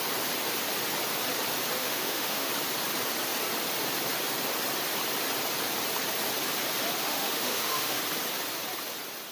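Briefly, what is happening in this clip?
Small waterfall pouring into a rocky pool: a steady rush of falling water.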